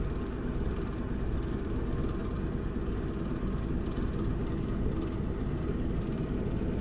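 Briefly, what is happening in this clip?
Steady running noise of an ER2R electric multiple unit heard from inside the car as it travels, with the hum of its traction motors and the wheels on the rails.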